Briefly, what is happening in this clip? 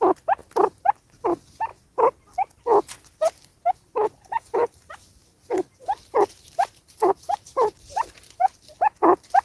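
Southern red-billed hornbill calling.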